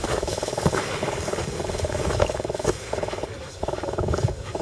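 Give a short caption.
Footsteps and rustling through tall dry grass and brush, with a few sharper clicks and snaps.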